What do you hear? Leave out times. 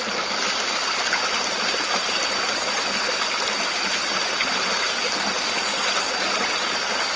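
Shallow rocky stream running over a small cascade.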